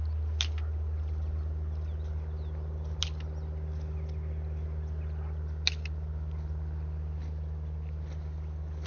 Clicking stones in front of the 60m concrete sound mirror, New Romney, UK - Clicking stones in front of the 60m concrete sound mirror
The Dungeness Sound Mirrors were built in the 1920s to listen for enemy aircraft approaching across the English Channel. They were never so effective - the plane being in sight before it could be accurately located - and were quickly superseded by the invention of radar. Today they are inaccessible inside the Dungneness Nature Reserve, but in 2003 it was possible to walk up to them. This recording is the sound of stones being clicked by my friend Dana as she walks slowly along the 60meter length of this vast concrete listening wall. The clicks echo from its hard surface. Propeller planes from nearby Lydd airport and building work from nearby houses are the sonic backdrop.
South East England, England, United Kingdom, 22 September 2003